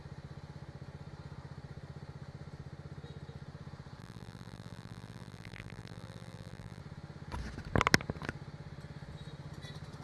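Bajaj Dominar 250's single-cylinder engine idling with a steady, evenly pulsing low hum while the bike stands in traffic. About seven and a half seconds in, a short burst of loud sharp crackles.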